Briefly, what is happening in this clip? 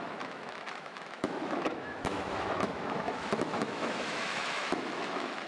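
Fireworks display: loud, continuous crackling with many sharp bangs following one another without a break.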